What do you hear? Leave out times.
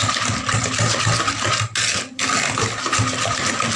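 Hand whisk beating eggs and sugar in a plastic mixing bowl: a rapid, continuous clatter of the whisk against the bowl.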